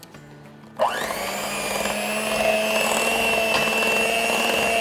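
Electric hand mixer switched on about a second in, its motor spinning up with a quick rising whine and then running steadily as the beaters whip cream cheese and condensed milk in a glass bowl.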